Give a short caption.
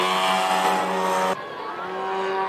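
Radio-controlled model airplane engine running at a high, buzzing pitch.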